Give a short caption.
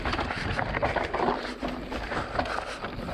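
Mountain bike rolling fast down a rocky, loose trail: tyres crunching over stones, with irregular knocks and rattles of the bike as it hits rocks.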